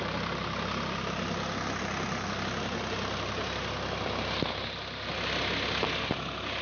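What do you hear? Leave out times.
Swaraj 744 tractor's diesel engine running steadily under load while it drives a rotavator tilling the soil.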